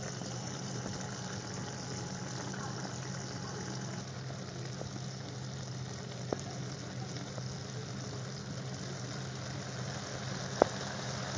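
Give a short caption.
Chicken curry gravy simmering and bubbling in a wok.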